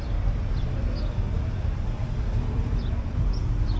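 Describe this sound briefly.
Shelby Cobra replica's engine running at a steady low idle, a deep even rumble with no revving. Birds chirp faintly over it.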